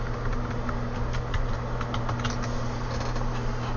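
Computer keyboard being typed on: a run of irregular key clicks as a word is entered, over a steady low hum.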